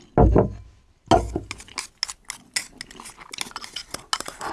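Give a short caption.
Close-up chewing of instant noodles with mouth clicks and crunches, and a fork clinking on the plate.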